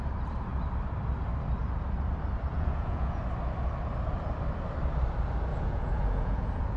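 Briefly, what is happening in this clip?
Steady outdoor background rumble, heaviest in the deep bass, with no voice over it.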